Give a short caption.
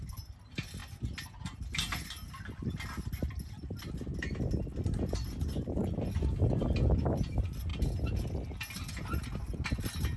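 Team of Belgian draft horses walking on grass while pulling a wooden-wheeled wagon: irregular hoofbeats mixed with the wagon's wheels and frame rattling, over a steady low rumble.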